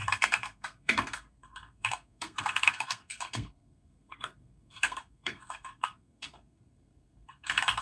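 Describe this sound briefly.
Typing on a compact backlit mechanical keyboard.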